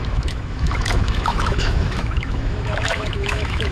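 Water sloshing and splashing close by as a fish is released by hand into the shallows, with short irregular splashes over a steady low rumble.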